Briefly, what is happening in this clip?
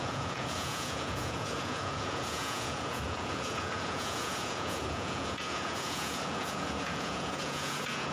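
Paper tube making machinery running steadily: a dense, continuous mechanical clatter with a steady high whine over it.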